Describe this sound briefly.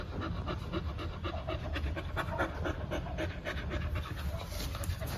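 Yellow Labrador puppy panting steadily, with quick, even breaths in and out through its open mouth.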